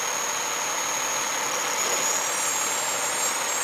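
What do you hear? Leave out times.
Fire trucks driving slowly past: the engine and tyres of a large modern fire engine going by close, its low engine note wavering up and down as it moves along, with more trucks following behind.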